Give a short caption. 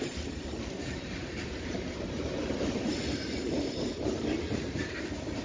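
Freight cars rolling past at close range over bad rail: a continuous, loud rumble and clatter of steel wheels on the track.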